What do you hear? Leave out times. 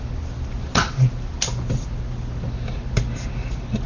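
Hands smacking and brushing against each other while signing in sign language: several sharp smacks.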